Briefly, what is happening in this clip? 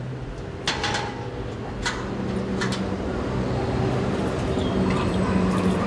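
A motor vehicle's engine running steadily.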